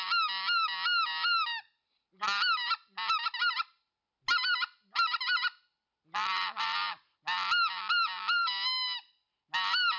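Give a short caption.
RedBone specklebelly goose call blown in runs of quick honking notes, each note a fast rise and fall in pitch.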